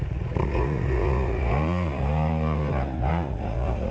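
Dirt bike engine revving in a string of rising and falling pitch swings, with a steady idling engine underneath.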